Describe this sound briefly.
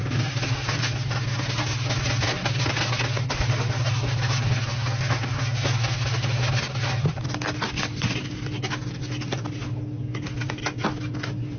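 Scrub brush scrubbing a foamy kitchen counter and stainless steel sink: scratchy rubbing over a steady low hum, with a few sharp clicks and knocks.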